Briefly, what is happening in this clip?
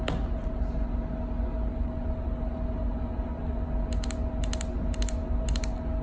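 Small sharp clicks and taps from handling a plastic lipstick case and its packaging.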